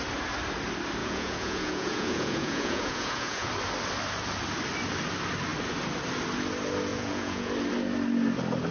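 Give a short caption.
Steady city street traffic noise.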